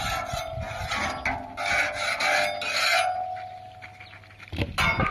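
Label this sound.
wheelbarrow scraping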